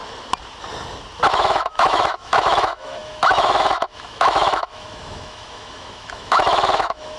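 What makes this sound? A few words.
airsoft gun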